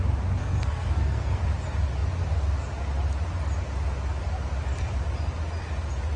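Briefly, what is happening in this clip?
Steady rush of creek water with a heavy low wind rumble on the microphone.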